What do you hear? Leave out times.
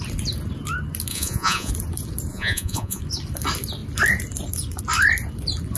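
Many small birds chirping, short separate calls coming thick and fast, over a low steady rumble.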